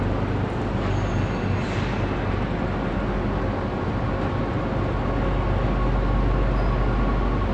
Bordeaux Saint-Jean, Bordeaux, France - BDX Gare 03